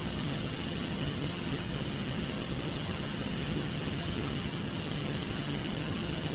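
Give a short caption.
Mountain stream water rushing steadily, an even noisy wash.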